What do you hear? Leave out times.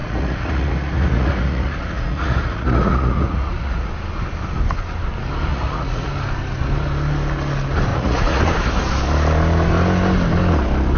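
Yamaha dirt bike engine running under changing throttle while riding a motocross trail, heard from the bike itself.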